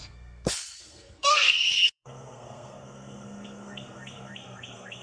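A sharp click, then a loud shriek of about two-thirds of a second that stops abruptly. After a brief silence, a run of quick high chirps, each falling in pitch, about three a second, over a low steady hum.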